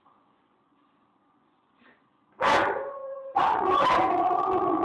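Old English Sheepdog howling along with a dog howling on a television. After a quiet lull, two long held howls begin about halfway through, the second following straight after the first.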